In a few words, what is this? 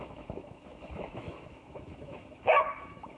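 dog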